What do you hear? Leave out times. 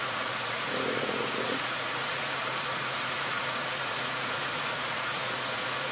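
Car engine idling steadily.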